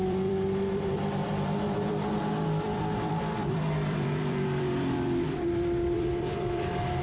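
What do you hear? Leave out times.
V8 engine of an outlaw late model race car heard from inside the cockpit at racing speed.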